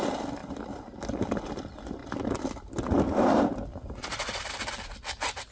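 Dry pet food being poured from a plastic bag into a food bowl on the ground: bag rustling and scraping, a louder rustle about three seconds in, then quick crisp rattles of kibble.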